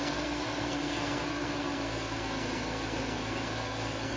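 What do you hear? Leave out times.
Caterpillar tracked excavator's diesel engine running steadily under working load while it digs and loads soil, its drone wavering slightly in pitch, with a low hum that comes and goes.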